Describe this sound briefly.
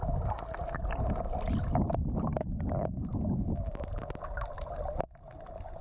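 Underwater sound picked up by a submerged camera: muffled rumbling water noise with scattered crackles and a steady hum.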